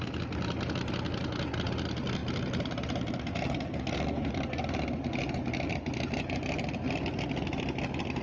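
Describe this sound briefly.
Ford Mustang drag car's engine running at idle, loud and uneven, with no hard revs.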